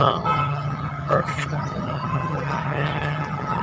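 Steady low rumble of street traffic, with scattered voices of men nearby.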